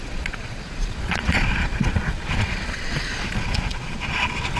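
Small waves washing on a sandy shore, with wind on the microphone. A few sharp clicks and knocks from handling, the loudest pair about one and a half seconds in.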